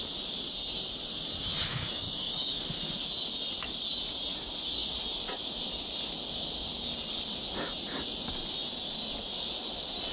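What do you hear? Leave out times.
Steady high-pitched insect chorus.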